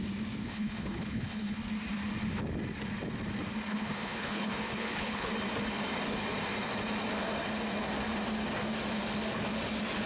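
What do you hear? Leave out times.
Class 101 diesel multiple unit passing close by, its underfloor diesel engines giving a steady hum over a rushing noise of wheels and rails.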